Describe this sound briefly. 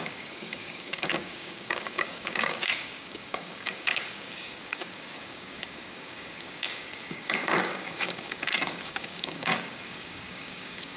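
Dry lumps of kaolin clay handled by hand, clicking and knocking against one another and the tabletop in irregular sharp taps.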